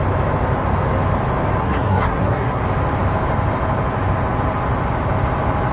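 Steady engine hum under a rushing noise, with a faint click about two seconds in.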